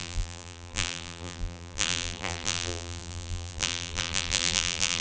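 Chalk writing on a blackboard: a quick run of sharp taps with short scratching strokes between them.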